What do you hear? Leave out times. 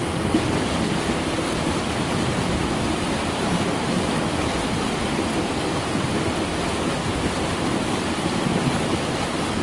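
River rapids rushing steadily over and between rocks, a dense, even roar of water.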